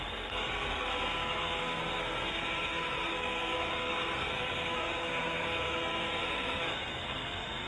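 Pan motor of a remote nest camera whining steadily as the camera pans. The whine holds several pitches at once, starts about half a second in and cuts off near the end, over a constant hiss.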